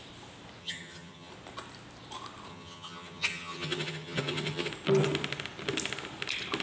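Close-miked chewing of food eaten by hand: a few sparse wet mouth clicks at first, then dense, crisp crunching from about three and a half seconds in, loudest a little past halfway.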